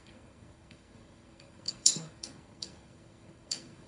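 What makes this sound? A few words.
tagua beads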